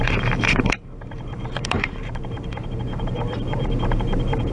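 Steady low rumble of a freight train of coal hopper cars rolling past, with faint scattered clicks and one sharp click about two seconds in.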